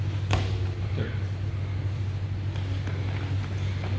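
A steady low hum, with one sharp thump about half a second in as two wrestlers grapple on a wrestling mat.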